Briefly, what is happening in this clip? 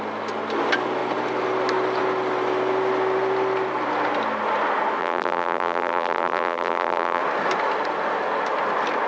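Cabin noise of a Toyota Mark II-based car on the move.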